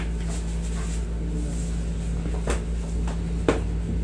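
Steady low hum of a room air conditioner, with three brief faint clicks spread through it.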